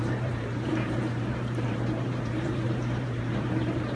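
A steady low hum under faint room noise.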